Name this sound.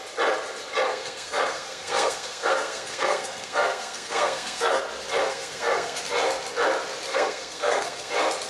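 model train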